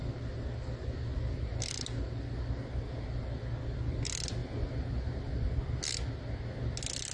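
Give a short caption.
Socket ratchet clicking in five short bursts as its handle is swung back on the flywheel nut, turning a four-stroke engine's crankshaft over by hand to find top dead center.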